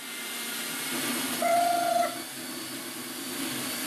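Single-serve personal blender running at full speed, churning a frozen coffee, ice cream and honey mix into a froth. A brief held tone sounds over the motor about one and a half seconds in and again at the very end.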